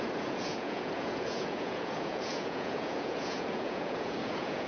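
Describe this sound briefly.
Fast-flowing river rushing steadily over rocks.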